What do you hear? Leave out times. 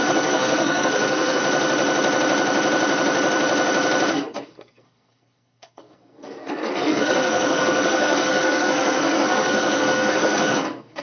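Juki electric sewing machine stitching fabric in three runs.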